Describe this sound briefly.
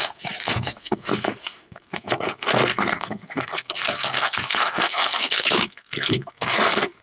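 Tearing and crinkling of trading-card packaging as a 2016 Bowman Draft jumbo box is opened and its foil packs handled.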